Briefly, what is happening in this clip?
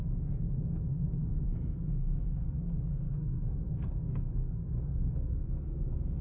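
Cabin noise of a 2013 Ford Fiesta 1.0 EcoBoost on the move: its three-cylinder engine running along with tyre and road rumble, a steady low drone.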